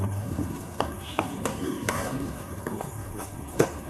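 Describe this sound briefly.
Cooked basmati rice being tipped from a metal plate into a pot over a faint steady hiss.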